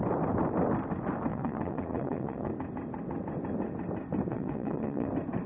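CMB RB26 hydraulic breaker on a Kato HD 1430 excavator hammering dolomite rock in a rapid, steady rhythm, with the excavator's diesel engine running under load.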